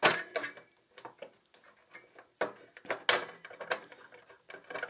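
Circuit board being worked loose and pulled up off its long header pins inside a Krell KAV-300i amplifier chassis: a series of sharp clicks and scraping knocks, loudest about a quarter-second in and again around three seconds in.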